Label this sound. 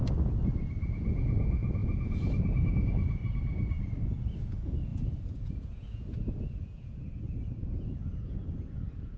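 wind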